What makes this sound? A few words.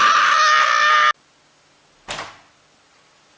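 squeaky toy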